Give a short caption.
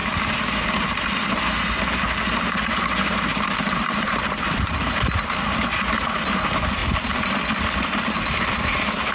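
A rubber tyre dragged over a snowy, grit-strewn road by a Gotland pony, a steady scraping with many small irregular clicks, mixed with the crunch of hooves and steps in the snow.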